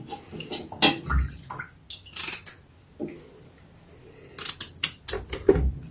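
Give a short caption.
A small knife cutting through a raw white radish, with chunks being set down on a plate: a few scattered clicks and taps.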